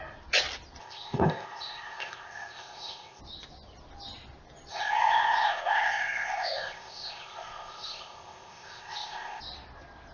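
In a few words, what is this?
rooster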